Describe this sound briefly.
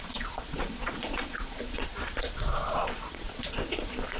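Close-miked eating of crepe cake: chewing and wet mouth sounds with many small sharp clicks and smacks.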